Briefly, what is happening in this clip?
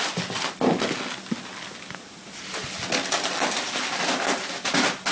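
Bengal cat batting, biting and pushing a white roll across carpet.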